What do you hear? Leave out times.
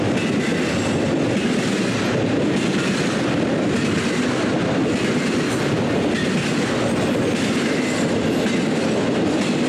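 Norfolk Southern double-stack intermodal freight cars rolling past close by.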